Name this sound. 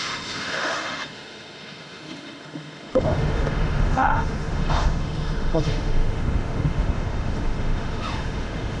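road traffic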